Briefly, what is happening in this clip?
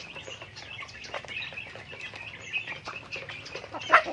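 Backyard chickens clucking softly as they peck at feed.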